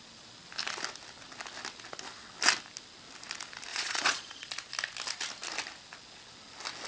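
Bubble wrap crinkling as a baby grabs and crumples it, in irregular bursts, with one sharp, loud crackle a little before the middle and the busiest crinkling in the second half.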